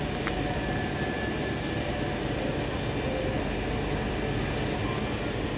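Steady low rumble and hiss of a shop's indoor background noise, with faint high tones and a single sharp click near the end.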